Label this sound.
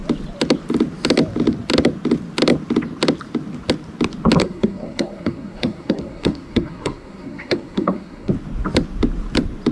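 kayak pedal drive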